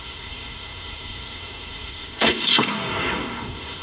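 A single shot from an AR-15 rifle in .223 Remington about two and a half seconds in: a sharp crack, then a fainter second crack just after, fading away.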